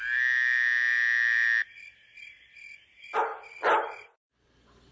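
Swamp frog and insect calls. A loud, steady call lasts about a second and a half at the start, over a thin high pulsing trill. Two short, sharp croaks follow about half a second apart.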